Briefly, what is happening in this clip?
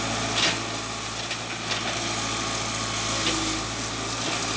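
Tata Hitachi EX70 excavator's diesel engine running steadily under working load.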